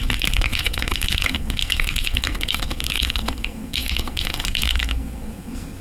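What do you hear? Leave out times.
Steady typing on a Mint Portico gasket-mounted custom mechanical keyboard with lubed and filmed Tealios v2 linear switches and an FR4 plate.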